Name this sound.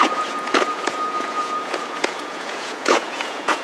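footsteps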